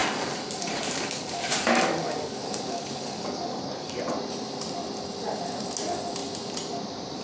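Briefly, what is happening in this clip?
Monopolar electrocautery pencil sizzling in several short bursts as it cuts through abdominal wall muscle.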